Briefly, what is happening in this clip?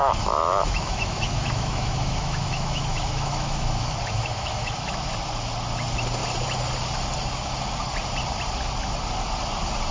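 Atlantic puffin calling.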